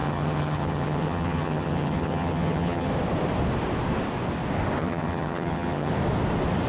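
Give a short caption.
Steady loud rushing noise of wind on the microphone, mixed with the engines of a Boeing 737 MAX 8 taxiing at low power.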